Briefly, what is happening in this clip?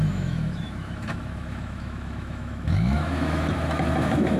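Kubota tracked rice combine harvester's diesel engine working as the machine crawls through mud.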